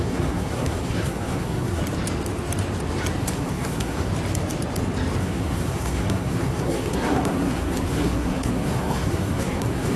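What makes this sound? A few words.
knitting needles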